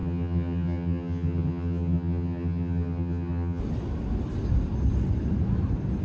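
Steady low rumble of a moving vehicle, even throughout with no distinct knocks or events.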